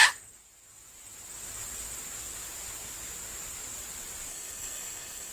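A red junglefowl cock's last loud clucking note cuts off just after the start. A steady hiss with a thin high whine follows.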